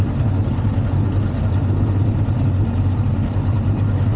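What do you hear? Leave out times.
Small boat's outboard motor running steadily at low speed, a constant low drone.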